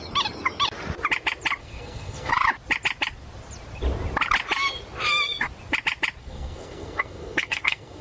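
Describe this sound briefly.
Rail-family waterbirds (swamphen and moorhen type) calling.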